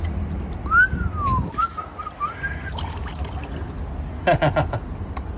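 A person whistles: one rising-then-falling whistle about half a second in, then a wavering one, followed near the end by a short chuckle. Underneath, water trickles faintly from a mass of plant roots pulled out of a rainwater tank's inlet strainer.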